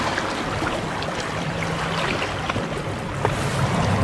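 Sea water lapping and splashing in the shallows, full of small irregular splashes, with wind rumbling on the microphone.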